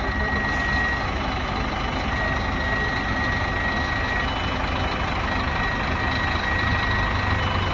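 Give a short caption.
Two-tone reversing alarm on a Marcopolo G8 Paradiso 1200 coach with a Scania K400 chassis.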